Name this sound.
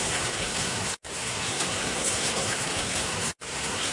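rain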